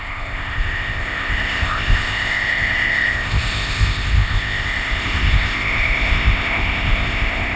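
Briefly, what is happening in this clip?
Wind rushing and buffeting over the camera microphone of a tandem paraglider in flight.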